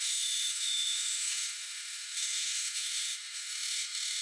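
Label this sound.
saw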